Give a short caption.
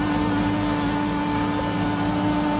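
Small engines of radio-controlled C Class model racing catamarans (up to 30cc, nitro or petrol) running flat out with a steady, high-pitched drone.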